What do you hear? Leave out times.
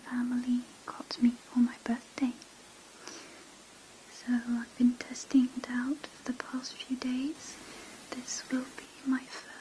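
A woman speaking softly, close to the microphone, in short phrases with brief pauses.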